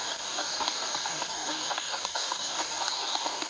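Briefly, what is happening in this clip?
Spirit box scanning through radio stations: a steady hiss of static broken by rapid clicks.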